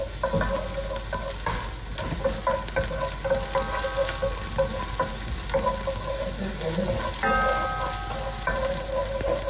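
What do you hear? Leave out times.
Chopped red onion sizzling in hot cooking oil in a frying pan, stirred with a wooden spoon that scrapes and taps against the pan.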